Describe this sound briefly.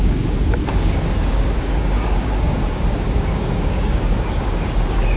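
Wind buffeting the microphone: a steady low rumbling noise.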